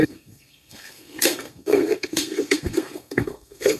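Scattered crackles and rustles of dry chopped cane and grass forage being handled for mixing, starting about one and a half seconds in, with a few brief low murmurs of voice among them.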